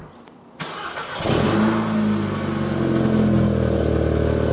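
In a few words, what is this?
car exhaust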